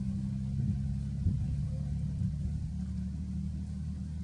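A motor engine running at a steady idle, a low hum, with a light knock about one and a half seconds in.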